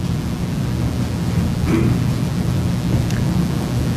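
Steady hiss with a low electrical hum from the courtroom microphone feed, the noisy audio that the uploader blames on the courtroom mics. A faint short sound comes about two seconds in.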